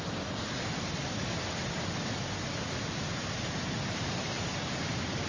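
Steady, loud rushing noise of floodwater pouring down in a torrent, even and unbroken with no distinct impacts.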